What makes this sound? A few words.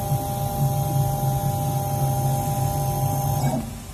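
motor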